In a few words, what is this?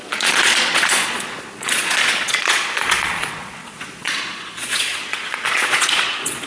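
wrapping paper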